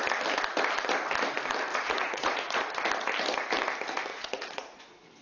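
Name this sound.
applause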